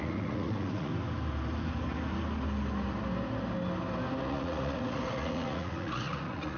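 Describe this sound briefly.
Drift car engines running loud and continuous, their pitch rising and falling as they rev.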